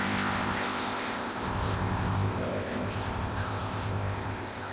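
Motor grader's diesel engine running with a steady low drone. The drone drops out for under a second near the start, then returns, over a constant hiss.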